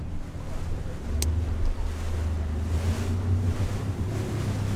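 A boat's engine running steadily under way, a low hum, with wind buffeting the microphone and water rushing past the hull. A single sharp click comes about one and a half seconds in.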